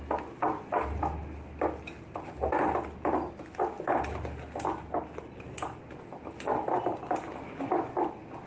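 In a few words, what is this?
whisk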